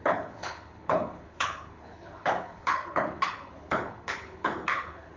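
Table tennis rally: a ping-pong ball bouncing on a wooden dining table and struck back and forth with paddles, a steady run of sharp clicks about two or three a second.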